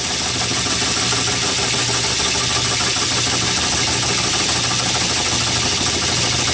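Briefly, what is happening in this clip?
Atlas metal lathe running with its carbide tool taking a light facing cut across the hard outer skin of a cast iron engine cylinder casting. A steady machine drone with an even pulse over a hiss.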